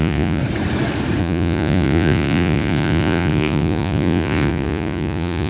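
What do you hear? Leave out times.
Outdoor wind noise on a phone microphone, a steady low rumble, with faint sea ambience beneath it.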